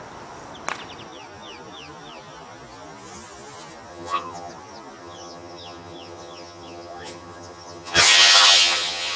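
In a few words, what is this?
whip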